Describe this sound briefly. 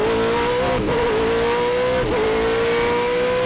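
700 hp Trans Am race car's V8 engine at full throttle, revving up through the gears with a sudden drop in pitch at each upshift.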